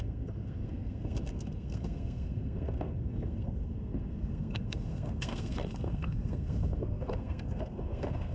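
Wind buffeting the microphone over water lapping against an inflatable boat, a steady low rumble with scattered small knocks and clicks.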